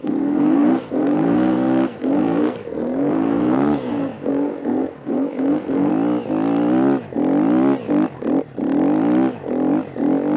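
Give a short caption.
KTM 350 EXC-F's single-cylinder four-stroke engine working hard in deep snow.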